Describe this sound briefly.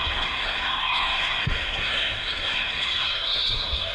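Basketball bouncing and being dribbled on a modular plastic sport-court floor: irregular dull thumps, with players and spectators talking in a large hall.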